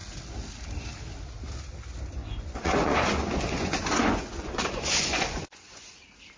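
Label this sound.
bird wings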